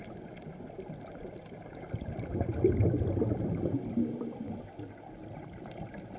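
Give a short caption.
Scuba regulator exhaust.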